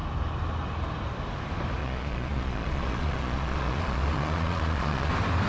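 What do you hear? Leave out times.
Street traffic.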